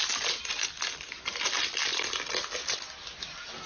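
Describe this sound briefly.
Clear plastic wrapper of a mame daifuku crinkling and tearing as it is handled and opened, in irregular crackles throughout.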